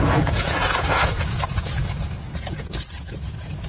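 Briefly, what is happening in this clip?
Paper and card pages of a thick handmade junk journal rustling and crinkling as the book is opened and turned by hand, with fabric and paper rubbing.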